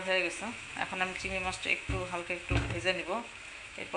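Prawns and sliced onions frying in a pan of oil and spices, sizzling steadily.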